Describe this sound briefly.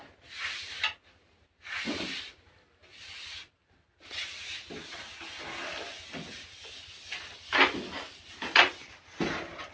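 Steel trowels scraping and spreading wet cement plaster over a concrete-block wall, in repeated strokes with short pauses between them.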